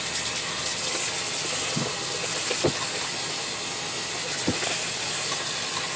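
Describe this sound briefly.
Tap water running steadily into a bathroom sink as a paintbrush is rinsed and scrubbed under the stream, a constant hiss with a few light knocks of the brush against the basin.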